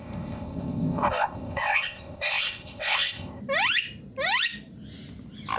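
Indian ringneck parakeet calling: a quick run of about seven harsh, downward-sweeping calls starting about half a second in, with one more near the end.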